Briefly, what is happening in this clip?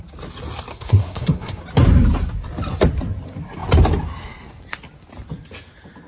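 A Suzuki Sierra's door being opened and handled as someone climbs out of the cab, with a series of knocks and thumps.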